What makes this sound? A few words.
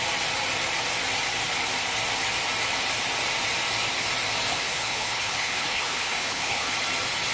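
sawmill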